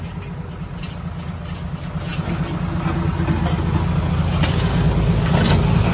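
Diesel engines of a Komatsu mini excavator and a dump truck running steadily at low revs, a low hum that grows gradually louder toward the end.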